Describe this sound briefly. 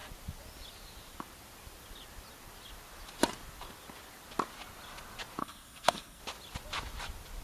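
Tennis ball struck by rackets and bouncing on the court during a serve and rally.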